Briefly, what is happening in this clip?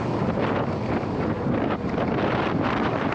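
Wind buffeting the microphone over the steady running of an open UTV driving off-road.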